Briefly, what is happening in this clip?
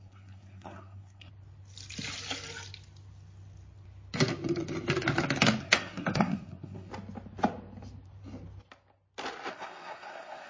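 Tefal countertop blender crushing frozen berries.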